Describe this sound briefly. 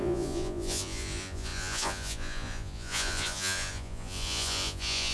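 A car driving off.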